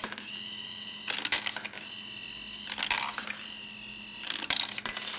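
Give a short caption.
Homemade Skittles sorting machine running its sorting cycle.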